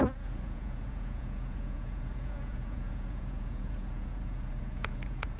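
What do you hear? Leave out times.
Steady buzzing of Africanized honeybees (killer bees) around their hive.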